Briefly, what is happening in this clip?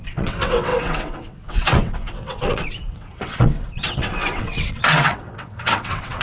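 Steel engine hoist with an axle hanging from its chain being rolled and worked over asphalt: irregular clanks and knocks of metal and chain, with rattling scrapes of the casters.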